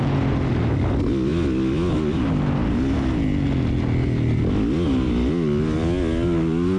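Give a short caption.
A 450cc four-stroke motocross bike's engine, heard up close from the onboard camera, revving hard and backing off again and again as it is ridden around the track.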